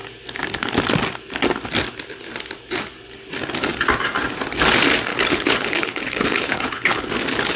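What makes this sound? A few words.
plastic bag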